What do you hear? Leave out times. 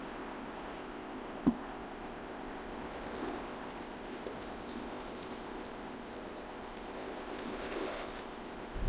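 Soft, steady wash of sea water.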